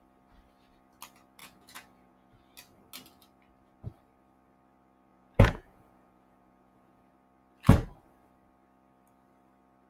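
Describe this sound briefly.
Handling noise: scattered small clicks and taps.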